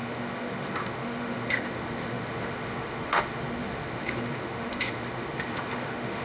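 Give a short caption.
Kitchen cooking sounds.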